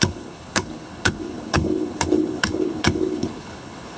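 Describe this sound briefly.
Condor Pack Golok blade chopping into a wooden stick.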